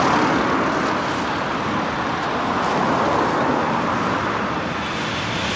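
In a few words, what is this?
freight train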